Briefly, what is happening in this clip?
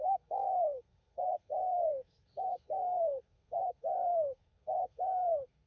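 Decoy spotted dove giving its rapid display coo (the 'rù').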